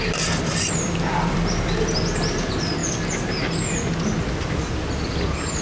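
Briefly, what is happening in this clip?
A steel serving spoon clinking and scraping against stainless-steel plates as food is dished out.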